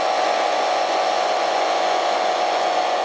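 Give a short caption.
Powered paraglider trike's engine and propeller running steadily in flight.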